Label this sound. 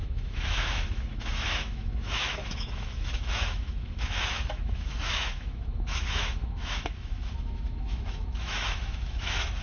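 broom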